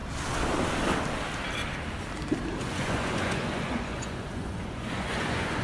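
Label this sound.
wind and water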